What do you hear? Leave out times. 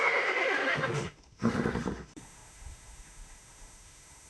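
A string of animal calls.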